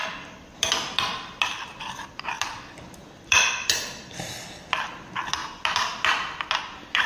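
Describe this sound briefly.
Metal spoon clinking against a glass bowl while stirring raw egg with chopped onion and tomato.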